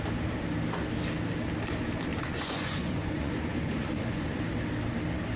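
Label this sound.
masking tape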